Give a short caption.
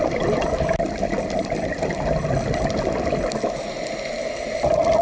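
Scuba diver breathing through a regulator underwater.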